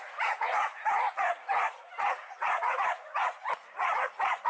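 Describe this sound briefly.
A pack of hunting dogs barking rapidly and without letup, several dogs at once.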